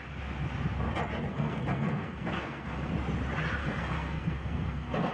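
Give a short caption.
SANY hydraulic excavator working a pile of broken rock: its diesel engine runs steadily under load while the steel bucket scrapes, scoops and dumps the stone, with repeated clattering and crashing of rock against rock and against the steel tipper body.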